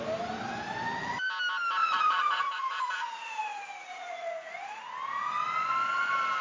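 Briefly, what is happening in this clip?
Fire engine sirens wailing in long rising and falling sweeps.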